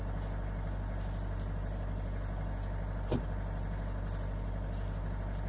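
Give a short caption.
Tractor engine running steadily, powering a tractor-mounted hydraulic log splitter.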